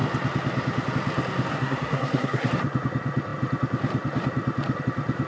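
Vehicle engine idling steadily with an even, rapid pulse.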